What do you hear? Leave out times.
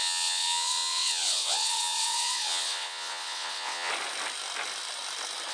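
Chainsaw on a chainsaw sawmill, in sped-up footage, running steadily.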